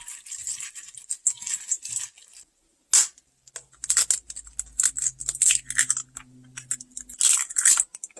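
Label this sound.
eggshell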